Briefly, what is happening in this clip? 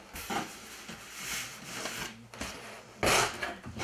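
Brown packing paper rustling and crinkling, with irregular knocks and scrapes of cardboard and stiff kit parts being handled and lifted out of a cardboard box.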